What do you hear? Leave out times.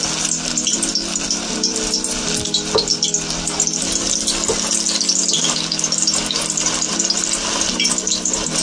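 Spinach pakoras in besan batter deep-frying in hot oil in a kadhai: a steady sizzle with continuous crackling.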